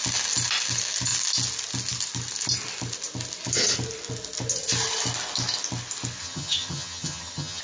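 Cauliflower florets in gram-flour batter deep-frying in hot oil in a metal kadai, sizzling and crackling with many small pops. There is a sharp clink about three and a half seconds in, and a low hum underneath pulses about five times a second.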